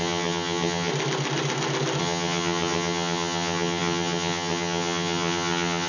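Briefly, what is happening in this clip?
Pfaff industrial sewing machine stitching, a rapid even mechanical beat, its motor fitted with a smaller pulley to slow the sewing speed.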